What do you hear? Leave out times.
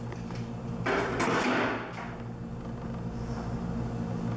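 A handful of sharp knocks and a clatter.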